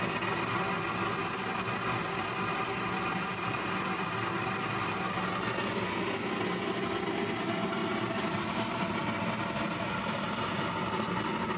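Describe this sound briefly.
Satake EVOLUTION multi-spectral infrared optical sorter running while sorting pecan pieces.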